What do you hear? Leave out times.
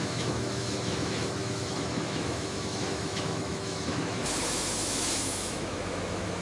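Milking parlour machinery: a steady hum and hiss with faint intermittent clicks.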